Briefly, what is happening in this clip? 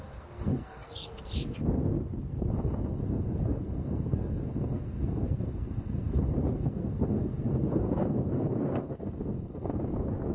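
Wind buffeting the microphone.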